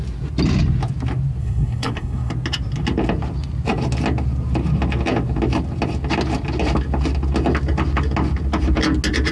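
Hands twisting a bare wire end around a screw on a vehicle's sheet-metal body to make a ground connection: irregular small clicks and scrapes of wire and metal, with a louder knock about half a second in, over a low steady hum.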